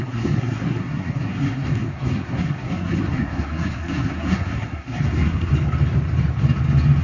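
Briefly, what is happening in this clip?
Lifted Ford Ranger pickup's engine idling steadily, with a low, even hum.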